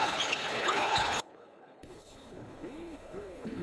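Televised NBA basketball game: court and crowd noise under play-by-play commentary, cut off abruptly about one and a half seconds in. After a brief near-silence, a quiet low voice.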